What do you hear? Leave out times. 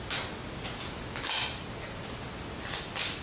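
Tarot cards being handled.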